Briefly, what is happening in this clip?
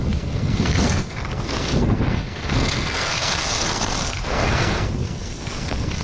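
Wind rushing over the microphone at skiing speed, mixed with the hiss and scrape of ski edges carving through snow; the noise rises and falls unevenly.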